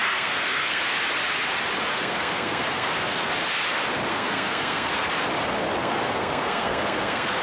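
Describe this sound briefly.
Freefall wind rushing over the camera's microphone: a loud, steady rush of air.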